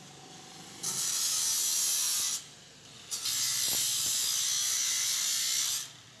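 Angle grinder with an abrasive cut-off disc cutting through a metal pipe: a loud, steady grinding screech. It breaks off three times for under a second each before biting into the metal again.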